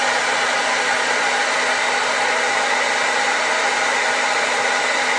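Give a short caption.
NuMe hair dryer running steadily on its medium setting, an even rush of blown air with a few steady motor tones in it.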